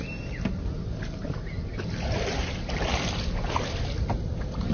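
Water trickling and sloshing around a kayak on the water, over a steady low rumble.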